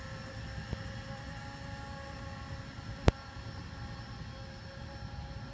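Battery-powered Tennant T16 ride-on floor scrubber running: a steady whine of its motors over a low rumble from the scrub deck, with one sharp click about three seconds in. The sound cuts off suddenly near the end.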